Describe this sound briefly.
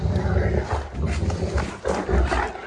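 Great Danes play-growling while wrestling mouth to mouth in a game of bitey face.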